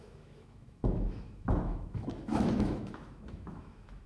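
A run of thuds and knocks, as of someone blundering into things in the dark. It starts suddenly about a second in and is loudest around two and a half seconds in.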